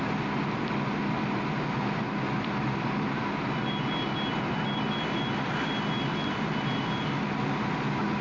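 Fire engine running steadily close by: a loud, even engine-and-pump noise with a low hum. From about three and a half seconds in, a faint high beeping repeats in short pulses for about three and a half seconds.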